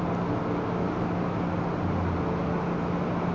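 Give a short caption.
Steady hum and rumble of an MTR M-Train running, heard inside the passenger car.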